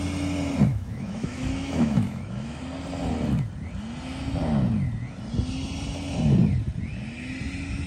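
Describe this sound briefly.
Corded electric snow blower's motor running with a steady whine.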